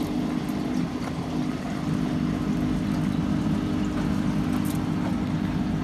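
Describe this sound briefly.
Aquarium filter pump running with a steady low hum and the rush of water flowing.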